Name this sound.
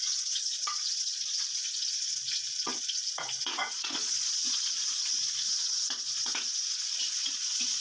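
frying food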